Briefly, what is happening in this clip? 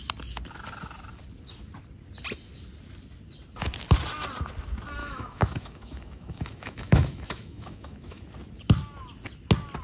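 Football struck with a boot again and again, each touch a sharp thump. Two louder kicks come early.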